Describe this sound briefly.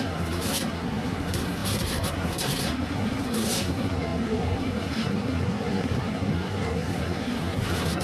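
Several short scratching and rubbing sounds in a row, over a steady low hum.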